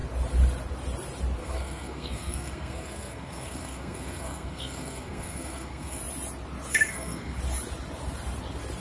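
UV flatbed printer's print-head carriage shuttling back and forth while printing, with a high hiss on each pass about once a second over a low motor hum. One sharp click about six and a half seconds in.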